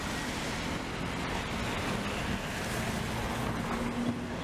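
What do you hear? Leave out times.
Historic FVV 'Bengáli' articulated tram running on wet street track: steady wheel-on-rail rumble and running noise, mixed with the hiss of traffic on the wet road.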